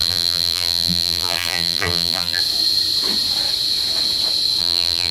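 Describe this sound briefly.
Insects calling in a steady high drone, with a few sharp knocks of a cleaver on a wooden chopping block.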